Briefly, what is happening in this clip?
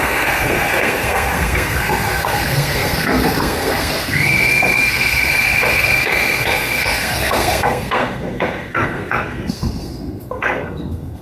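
Die-casting workshop machinery.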